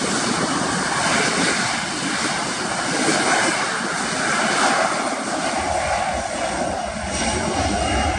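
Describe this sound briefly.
Boeing 737 Classic's CFM56 jet engines running steadily as the airliner taxis onto the runway, a continuous whooshing hum that rises and falls.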